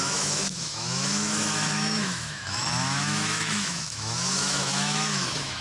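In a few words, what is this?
brush cutter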